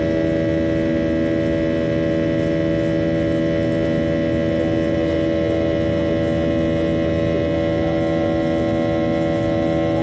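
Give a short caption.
Boeing 737 jet engines at climb power, heard from inside the passenger cabin: a loud, steady drone of several held whining tones over a low rumble.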